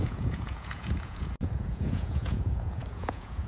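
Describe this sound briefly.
Wind buffeting a phone's microphone.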